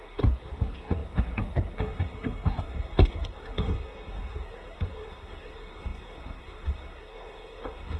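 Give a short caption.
Bench vise and shock absorber being handled: two sharp metal clinks early.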